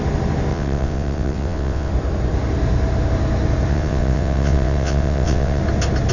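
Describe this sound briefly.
Semi truck cruising on the highway, heard inside the cab: a steady diesel engine drone with road and tyre noise.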